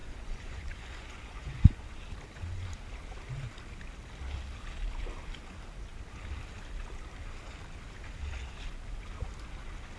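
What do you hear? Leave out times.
RTM Tempo sit-on-top kayak under paddle on choppy sea: water splashing and sloshing along the plastic hull with each paddle stroke, and dull low thuds throughout. Two sharp knocks.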